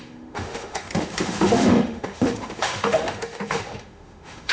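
Rustling and scraping of a cardboard box and a plastic bag handled with gloved hands, in irregular bursts, with a louder rustle near the end.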